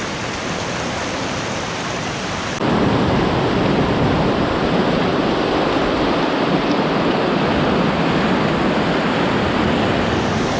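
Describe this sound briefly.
Fast mountain river rushing over rapids and stones, a steady rush of white water.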